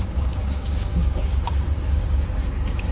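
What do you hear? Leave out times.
Steady low rumble inside a car's cabin with the engine idling, with scattered light clicks and rustling from things being handled.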